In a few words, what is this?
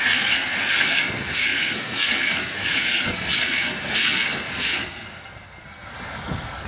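train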